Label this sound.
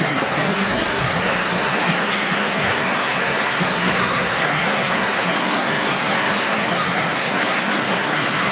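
stream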